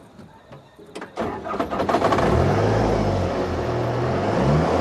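Yanmar rice combine harvester running, its engine and cutting gear coming in about one and a half seconds in and building to a loud, steady run with the engine pitch rising slightly a couple of times.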